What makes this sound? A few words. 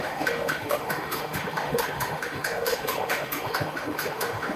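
conveyor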